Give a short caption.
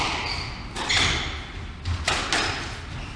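A squash rally.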